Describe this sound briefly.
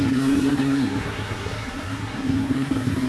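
Steady motor hum, like a vehicle engine running at a constant speed.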